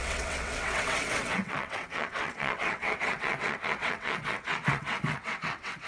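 Shower spray pouring steadily onto a wet shag rug; about one and a half seconds in it gives way to a hand scrubbing the soapy pile in quick, even rubbing strokes, about four or five a second.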